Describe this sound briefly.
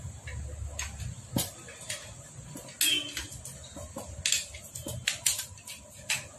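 Sharp metal clicks and taps at an irregular pace as a long screwdriver works against the casing of a Hero Splendor Plus engine during assembly.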